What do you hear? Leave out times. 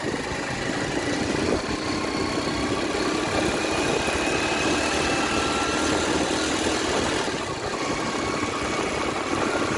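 Motorcycle engine running steadily while riding along, with wind rumble on the microphone.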